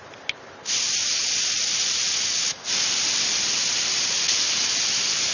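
A steady hiss of pressurised gas spraying. It switches on abruptly about a second in, breaks off for a moment near the middle, and cuts off suddenly just before the end.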